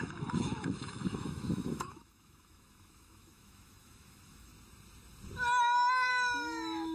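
Two cats fighting in a noisy scuffle that cuts off abruptly about two seconds in. After a quiet pause, a domestic cat lets out a long, loud yowl near the end, its pitch falling steadily.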